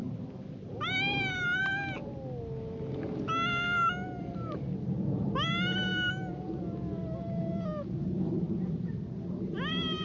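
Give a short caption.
A brown tabby cat and a tortoiseshell cat yowling at each other in a spat. There are five loud, high, drawn-out meows, and between them lower moans that slide downward.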